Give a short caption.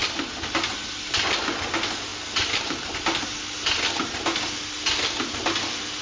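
Automatic HDMI connector assembly machine running.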